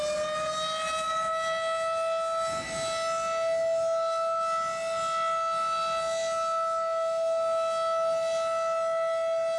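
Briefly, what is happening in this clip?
Federal Signal 2001-DC electromechanical siren sounding the noon signal.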